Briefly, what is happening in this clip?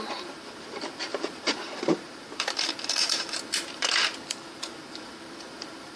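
Hands working sticky tape and cardboard close to the microphone: irregular clicks and crackles.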